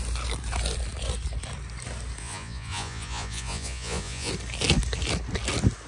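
A goat tearing off and chewing fresh grass and clover right at the microphone: a run of quick, crisp crunching bites.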